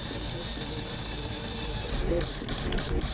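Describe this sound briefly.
Small electric screwdriver running steadily as it drives a screw home.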